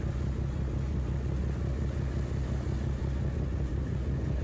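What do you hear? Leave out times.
Steady low rumble on the open deck of a moving passenger ferry: the ship's engine and wind buffeting the microphone.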